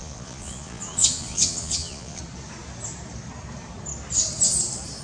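Small birds chirping high and short in two clusters, one about one and a half seconds in and one about four and a half seconds in, over a faint low background hum.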